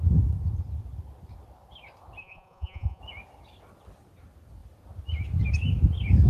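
Small birds chirping in short, quick, wavering notes, in two runs of calls. Between them, gusts of low rumbling noise rise and fade, the loudest sound present and typical of wind on the microphone.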